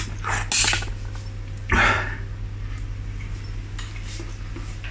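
A man eating: a short rustle at the start, a sharp click of a metal fork about half a second in, a breath about one and a half seconds in, then faint chewing sounds over a steady low hum.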